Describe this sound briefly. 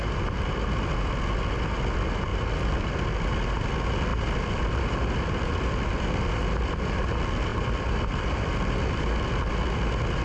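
KTM Duke 390's single-cylinder engine running at a steady cruising speed under heavy wind and road noise, holding the same pitch and level with no gear changes or revving.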